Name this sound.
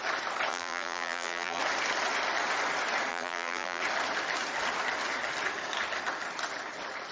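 applause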